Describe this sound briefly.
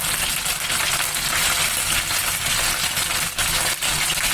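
Floured chicken intestines deep-frying in hot oil: a steady sizzle with constant crackling pops, the pieces being fried for several minutes to dry out and turn crispy.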